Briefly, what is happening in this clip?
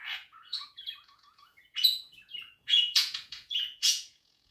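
Budgerigar warbling.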